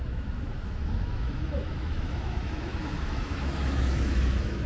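Street traffic: a steady low engine rumble, with a vehicle passing close whose noise swells to a peak about four seconds in.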